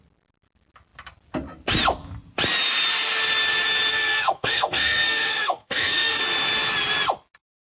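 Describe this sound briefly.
Ratchet clicking in quick strokes as the 10 mm transmission pan bolts are turned out.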